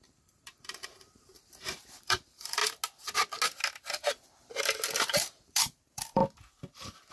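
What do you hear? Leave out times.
Green bamboo being split lengthwise with a large knife: scattered sharp cracks and splintering.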